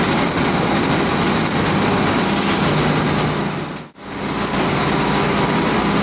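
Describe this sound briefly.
Diesel engines of a Doppstadt DW-3060 Büffel slow-speed shredder and a Hitachi Zaxis 250 tracked excavator running steadily under load as tree stumps are fed in and broken up, with scattered knocks and cracks.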